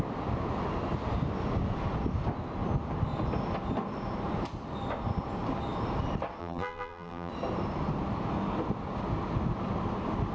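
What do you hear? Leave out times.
City street traffic noise, a steady din with a vehicle horn tooting.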